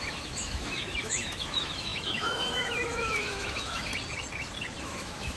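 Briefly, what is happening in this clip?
Birds chirping and calling: a steady run of many short, high chirps.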